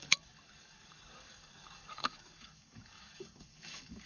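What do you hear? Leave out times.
Scattered light knocks and clicks of fishing gear and feet in a small fiberglass boat.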